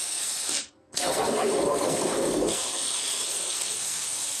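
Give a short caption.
Plasma cutting arc on a Langmuir Crossfire CNC plasma table hissing steadily as it cuts 18-gauge sheet steel.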